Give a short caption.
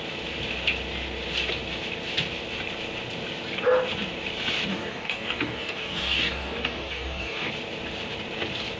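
A dog in a kennel barking in short single barks.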